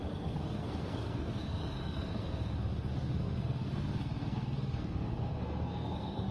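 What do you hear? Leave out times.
Three-piston high-pressure washer pump, belt-driven by its electric motor, running steadily with the water jet spraying hard. Vehicle horns toot a few times over it.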